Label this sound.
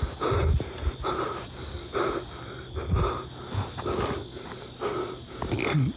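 breathing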